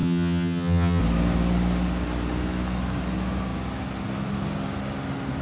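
A motor vehicle's engine running close by, its pitch rising about half a second in and then holding steady, over steady street noise. There is a brief click near the start.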